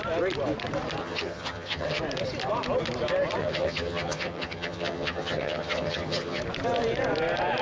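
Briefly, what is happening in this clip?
Indistinct talk from a sports team's huddle: several voices talking quietly, too muffled to make out, with many short sharp clicks scattered through it.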